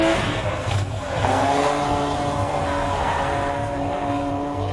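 Drift car's engine held at high revs. Its pitch climbs, drops sharply about one and a half seconds in as the driver lifts, then holds steady, over a haze of tyre noise from the slide. It cuts off suddenly near the end.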